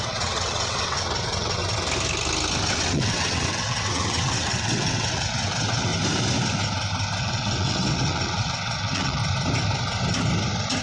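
Belarus MTZ-50 tractor's four-cylinder diesel engine running as it works to pull a brick-laden trolley out of soft ground, with a few sharp clicks in the last few seconds.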